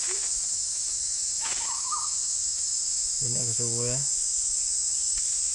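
Steady, high-pitched chorus of insects droning without a break, with a short vocal sound from a person about three and a half seconds in.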